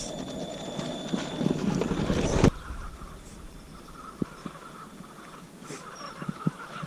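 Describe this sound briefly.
Axial SCX10 RC rock crawler picking its way over loose gravel and rocks: stones crunching and knocking under the tyres, with a thin steady high whine from the truck's drivetrain.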